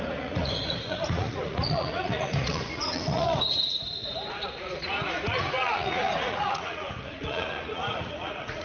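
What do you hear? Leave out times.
A basketball game in a gym: a ball bouncing on the hardwood court and players calling out, echoing in the large hall.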